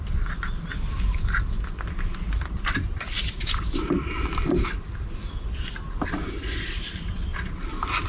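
Handling of a camp shower's plastic pump unit as its top is twisted off to reach the filter: faint rubbing and small plastic clicks, with a couple of louder knocks around three and a half and four and a half seconds in.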